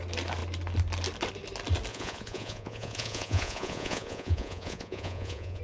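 Plastic cookie packaging crinkling and crackling steadily as the wrapper is handled and opened and a clear plastic tray of cookies is slid out.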